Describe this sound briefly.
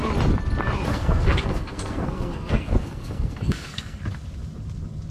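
Strong wind buffeting the fabric walls of an ice-fishing shanty, heard as an uneven low rumble with a few knocks.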